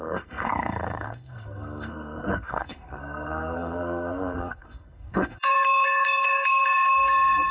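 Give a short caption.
A dog growling low in two long stretches, with a short louder vocal outburst between them and a few sharp clicks.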